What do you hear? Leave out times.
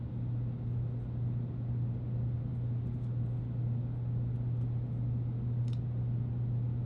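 Steady low hum, with a few light clicks and a brief rustle from the phone's paper-card accessory packaging being handled and from items being set down on a table.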